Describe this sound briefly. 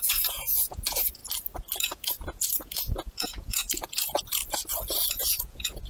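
A person chewing braised meat up close to the microphone: a steady run of many short mouth clicks and smacks.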